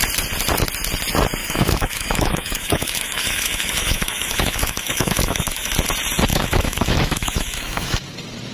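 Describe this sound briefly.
Stick (shielded metal arc) welding arc crackling and spitting steadily as a coated electrode runs a fillet bead joining a round steel tube to a steel plate.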